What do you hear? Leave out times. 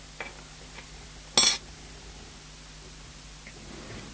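Light metallic clicks and clinks from handling the open CB radio chassis and its removed metal screen can.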